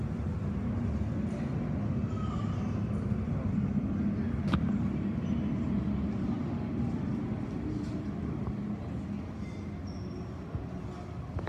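Jet airliner's engines heard as a steady low rumble through the terminal glass during its landing roll-out, easing off over the last few seconds as it slows. A single sharp click about four and a half seconds in.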